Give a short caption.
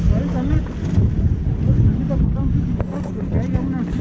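Wind buffeting the camera microphone in a low rumble, with several people talking in the background.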